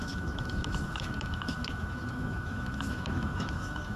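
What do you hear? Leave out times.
Wind rumbling on the microphone.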